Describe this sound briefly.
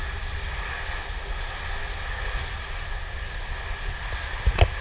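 Inside a moving train carriage: the steady low rumble of the train running on the track.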